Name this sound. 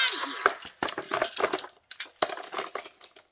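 toy truck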